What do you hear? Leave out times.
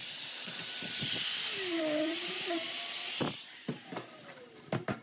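Workshop tool work on an old diesel engine.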